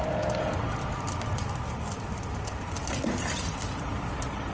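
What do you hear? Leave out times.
Burning car crackling and popping.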